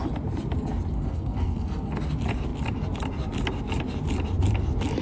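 Hand screwdriver turning a small screw into a plastic car grille: a faint, irregular run of small ticks and scraping clicks.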